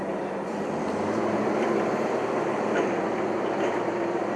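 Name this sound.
wheel loader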